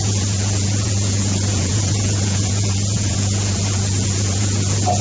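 Steady electrical mains hum with a constant hiss over it: the background noise of an old lecture recording.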